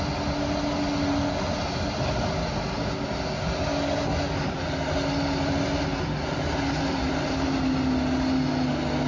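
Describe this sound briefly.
Liebherr 746 crawler dozer's diesel engine working under load.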